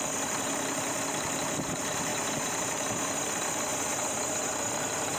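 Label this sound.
diesel engine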